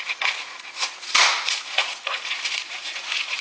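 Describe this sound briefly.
African grey parrot chewing and tearing at a hanging cardboard and palm-leaf foraging toy.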